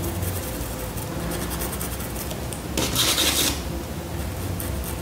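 Small paintbrush scrubbing paint through a stencil onto a cloth dish towel: a brief run of quick scratchy strokes about three seconds in, otherwise faint.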